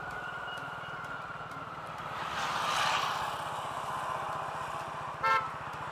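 Motor vehicle engine running steadily with a fast low pulsing, while a passing vehicle swells up and fades away about halfway through. A short vehicle horn beep sounds near the end.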